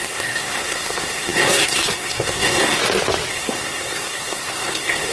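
Steady patter of rain, with a few sharp knocks and rustles near the middle.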